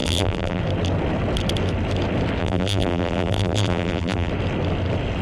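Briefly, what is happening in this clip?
Onboard sound of a vehicle riding along a winding road: a steady low drone with wind rushing and crackling over the microphone.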